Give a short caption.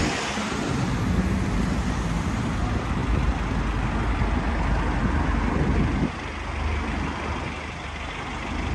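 Street traffic.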